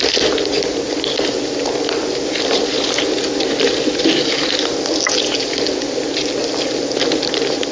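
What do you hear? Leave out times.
Hands squeezing and tearing apart pomegranates close to the microphone.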